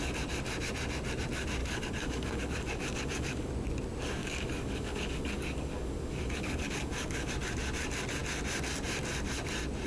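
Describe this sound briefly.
Sandpaper rubbed back and forth over the stainless steel back of an iPod touch 4th generation, brushing the polished metal to a matte finish: a steady scratchy sound of many quick strokes with short pauses.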